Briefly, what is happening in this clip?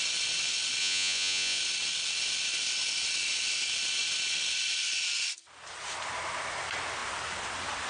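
Milling machine running at 2000 RPM, a single-flute down-cut spiral end mill cutting plywood: a steady high hiss.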